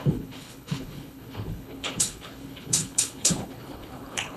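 Close-up eating sounds of a taco being chewed: a series of short, sharp crunches and mouth clicks, about eight of them spread unevenly over a few seconds.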